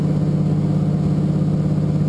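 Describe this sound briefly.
De Havilland Canada DHC-2 Beaver's nine-cylinder Pratt & Whitney R-985 Wasp Junior radial engine and propeller running at steady cruise power in flight. The note is loud, low-pitched and unchanging, heard from inside the cabin.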